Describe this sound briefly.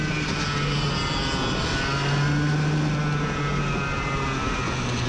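Racing go-kart engine heard from the driver's seat, running hard on track. Its pitch rises and falls as the revs change through the corners.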